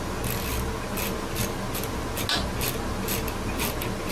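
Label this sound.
ratchet wrench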